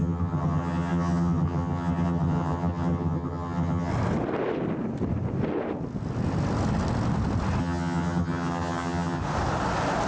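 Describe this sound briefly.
Road traffic noise and wind rushing over the microphone of a moving bicycle.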